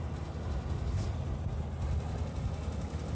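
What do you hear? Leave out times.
Small diesel locomotive engine idling, a low, steady sound.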